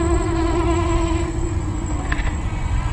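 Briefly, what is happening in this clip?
Quadcopter's electric motors and propellers buzzing overhead on a 4S battery. The pitch swings up and down with the throttle as the pilot tries to hold altitude.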